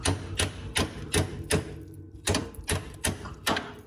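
A hammer tapping a steel U-bolt down around an ATV frame rail and into a plow mount plate: a steady run of sharp metal-on-metal strikes, about three a second, with a short pause about two seconds in.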